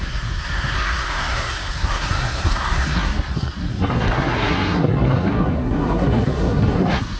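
Wind buffeting the microphone during a downhill ski run, with the hiss of skis sliding over snow that swells and eases as the run goes on.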